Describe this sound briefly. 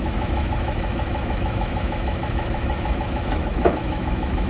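Backhoe loader's diesel engine idling steadily, with a few short metallic knocks.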